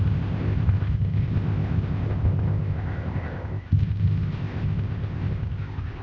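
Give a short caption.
Battle sound track: a heavy, continuous low rumble of artillery fire and explosions, with an aircraft engine drone over it whose pitch slides slowly down.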